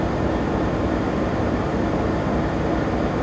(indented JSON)
{
  "title": "Edmonds Train Depot - Train #2: Edmonds depot",
  "date": "2019-07-23 07:22:00",
  "description": "Periodic beeps from overhead speakers along the Edmonds train platform warn commuters of the impending arrival of the southbound Everett-Mukilteo-Edmonds-Seattle passenger train, called the \"Sounder.\" People can be heard queuing up to board the four cars, headed to exciting jobs downtown. The train pulls in, loads, and continues on its way.",
  "latitude": "47.81",
  "longitude": "-122.39",
  "altitude": "5",
  "timezone": "America/Los_Angeles"
}